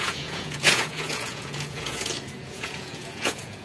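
A few soft clicks and rustles, the loudest about a second in, over faint background noise with a low hum that stops about a second in.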